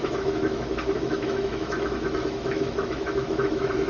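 Hands peeling the casings off raw chicken sausages: faint sticky, crinkling handling with scattered small clicks, over a steady kitchen hum.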